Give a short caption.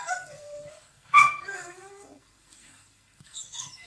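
English bulldog whining: three short yelps, each trailing off into a falling whine, with a thin high whine just before the last one.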